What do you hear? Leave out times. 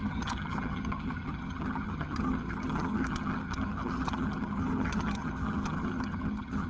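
Off-road vehicle engine running steadily while driving over a rutted dirt forest track, with scattered knocks from the bumps.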